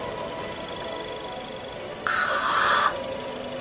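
Mostly quiet room tone with a faint steady hum. A bit over two seconds in comes one short breath, a soft hiss lasting under a second.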